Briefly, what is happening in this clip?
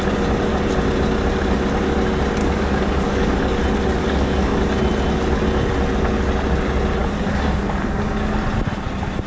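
Scania truck's diesel engine running steadily as the truck and trailer reverse, with a reversing alarm beeping in a quick on-off pattern through the first part.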